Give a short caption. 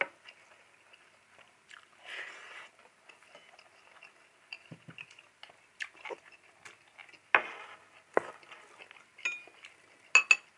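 Close-up eating sounds: a person chewing mouthfuls of rice eaten by hand, with scattered short clicks and soft knocks of fingers and plate.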